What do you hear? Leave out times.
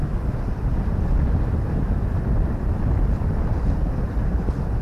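Wind buffeting the camera microphone: a loud, steady low rumble that rises and falls slightly.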